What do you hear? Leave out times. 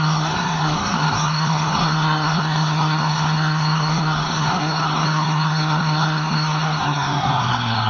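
Unlimited hydroplane's turbine engine, heard onboard, running with a steady high whine over a strong low hum.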